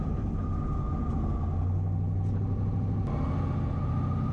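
Twin-turbo Camaro drag car's engine idling, heard from inside the caged cabin: a steady low rumble with a thin steady whine above it, and a small click about three seconds in.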